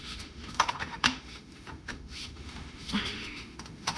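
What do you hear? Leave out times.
Ratchet and socket on a long extension working a starter mounting bolt: irregular metallic clicks and clinks, a few with a brief ring, as the tool is fitted and turned.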